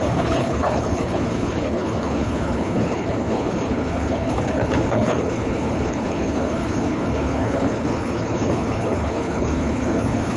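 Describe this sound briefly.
John Deere 1270G forestry harvester's diesel engine running steadily under hydraulic load as the harvester head works a pine trunk.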